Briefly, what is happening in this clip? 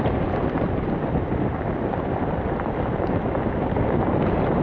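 Vehicle driving along a gravel road: steady tyre and road noise mixed with wind buffeting the microphone.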